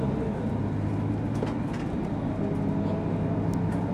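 Cabin sound of a Mercedes-Benz OC500LE city bus under way: a steady low drone from the engine and drivetrain, with a faint whine that drifts slightly upward in pitch and a few light rattling clicks.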